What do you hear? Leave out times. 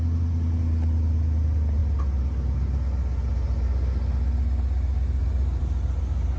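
Engines of off-road four-wheel-drive vehicles running at low speed as they crawl over rocks, a steady low rumble.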